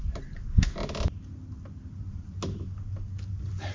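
A spinning reel's drag zipping in short bursts as a hooked goliath grouper takes line, with a few knocks of handling and a low steady hum underneath.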